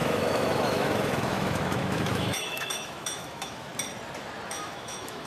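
City street ambience: a dense low rumble of traffic and voices. About two seconds in it cuts abruptly to a quieter street sound with scattered sharp clinks and taps.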